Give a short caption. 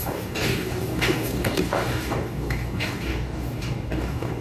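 Spoons and forks clinking against plates and bowls as people eat, in scattered light clicks.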